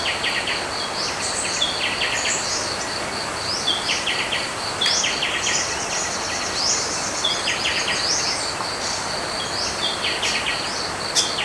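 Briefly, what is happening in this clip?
Natural outdoor ambience.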